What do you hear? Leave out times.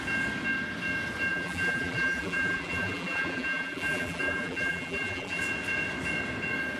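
Double-stack intermodal well cars rolling past with a steady rumble and wheels clacking over the rail joints. A grade-crossing warning bell rings steadily all the while.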